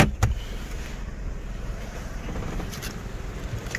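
Kia Morning's engine idling as a steady low hum, heard inside the cabin, with a few sharp knocks in the first half second and a faint click near the end.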